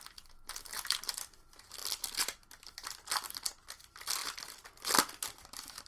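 Foil wrapper of a 2019 Panini Select football card pack being torn and peeled open by hand, crinkling and crackling irregularly, with the loudest crackle near the end.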